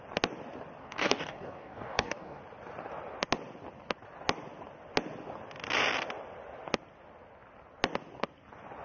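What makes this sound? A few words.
fireworks cake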